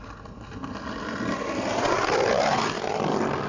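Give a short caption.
Skateboard wheels rolling on rough pavement.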